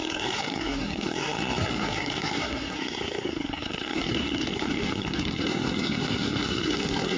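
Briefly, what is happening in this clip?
The DLE-55 single-cylinder two-stroke gasoline engine of a large-scale FW-190 model airplane running at low throttle while it taxis. Its pitch rises and falls again and again as the throttle is worked, and it grows steadily louder as it comes closer.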